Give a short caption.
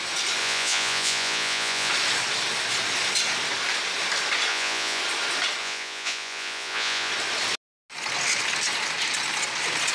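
Bamboo-processing machinery running loudly.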